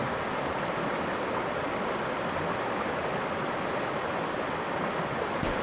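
Creek water rushing over rocks close to the microphone, a steady even wash, with a single knock about five and a half seconds in. The sound cuts off abruptly near the end.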